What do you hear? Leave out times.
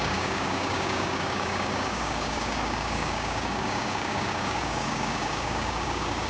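Truck-mounted hydraulic knuckle-boom crane working under radio remote control: the truck's engine runs steadily, driving the crane hydraulics.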